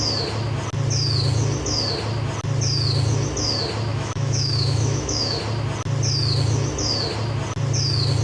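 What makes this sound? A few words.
white-eye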